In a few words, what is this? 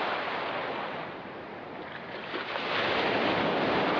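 ocean waves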